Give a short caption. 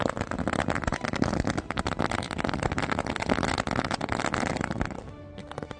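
A whole brick of small chilli (mirchi) firecrackers going off together in a rapid, crackling string of bangs.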